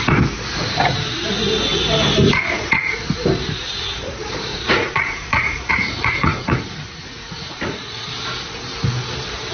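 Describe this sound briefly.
Sharp hammer blows on a wood chisel, in short runs of several strikes, chopping a mortise into a hardwood block.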